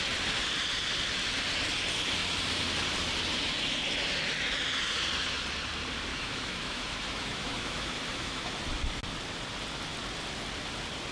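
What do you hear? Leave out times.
Heavy rain pouring down steadily onto a wet street, a dense even hiss.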